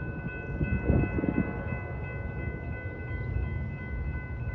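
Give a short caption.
An approaching commuter train sounds its multi-tone air horn in four blasts, the last the longest and loudest, over the steady ringing of the grade-crossing bell and a low rumble of the train drawing near.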